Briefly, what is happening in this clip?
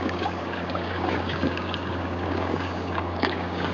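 Steady low drone of a motor boat engine running somewhere behind the kayak. Over it.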